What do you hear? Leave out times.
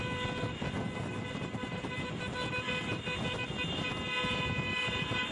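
Car horns honking in long, held blasts broken by short pauses: celebratory convoy honking. There is steady road and wind noise from a moving car underneath.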